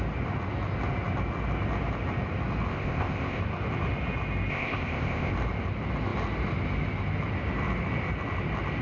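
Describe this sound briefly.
Cabin noise inside a Taiwan High Speed Rail 700T trainset running between stations: a steady, even rumble of wheels on rail and air rushing past the car body, with a faint high-pitched whine in the background.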